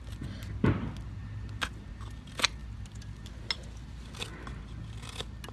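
Knife carving a wooden spoon blank by hand: irregular short cutting and scraping clicks as the blade takes shavings off the wood, the loudest a little over half a second in.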